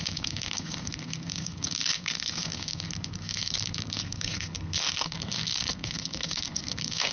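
Foil wrapper of a football trading card pack crinkling and tearing as it is opened by hand: a dense, irregular crackle, heavier about four and a half seconds in and again near the end.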